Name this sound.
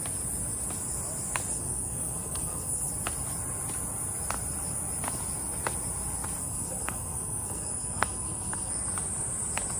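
insects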